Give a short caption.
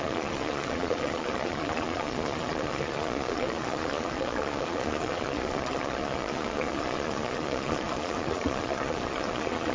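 Shallow stream rushing and trickling steadily over boulders below a small dam spillway.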